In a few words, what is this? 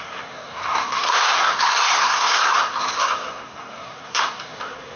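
toy car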